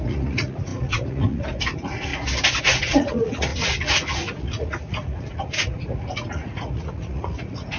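Eating sounds of people eating oysters by hand: wet chewing and lip smacks with scattered sharp clicks and clinks of oyster shells. A steady low hum runs underneath.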